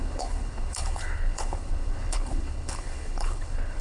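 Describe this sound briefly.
A person chewing a bite of soft steamed chana dal (Bengal gram) vada, with irregular small mouth clicks and smacks over a low steady hum.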